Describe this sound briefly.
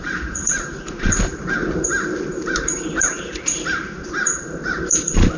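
Wild birds calling.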